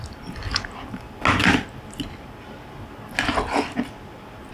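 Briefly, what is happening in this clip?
Raw chicken pieces being stirred with a metal spoon in a plastic bowl with a little tamarind water: irregular short wet squelches of the meat and spoon scrapes, some coming in quick clusters.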